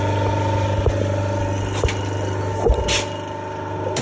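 Brooks Crompton 2.2 kW three-phase electric motor running unloaded on a test run, a steady electrical hum, with a few sharp clicks. The hum cuts out near the end as the power goes off and the motor starts to run down.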